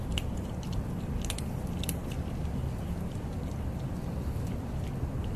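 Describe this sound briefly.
Cat chewing dry kibble: scattered sharp crunches at uneven intervals.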